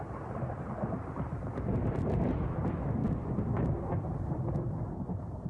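Thunder rumbling over rain. It starts abruptly about a third of half a second in and stays loud, with scattered crackles.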